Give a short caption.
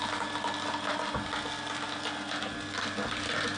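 Solo Star 4 horizontal slow juicer running, a steady motor hum under irregular cracks and crunches as its auger crushes carrot pieces pushed down the feed tube with a plunger.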